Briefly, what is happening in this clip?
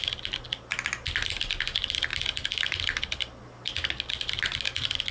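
Mechanical keyboard being typed on steadily and fast: lubed Butter Brown switches and lubed Whipped Cream modifier switches under GMK Striker ABS keycaps, on a half aluminum plate with no sound dampening.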